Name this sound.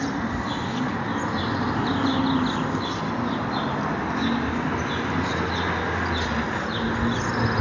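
bird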